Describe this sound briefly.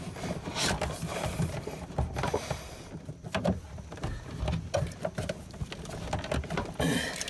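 Old push-pull steering cable being dragged by hand through its run inside the boat, scraping and knocking irregularly against wiring and the compartment edges.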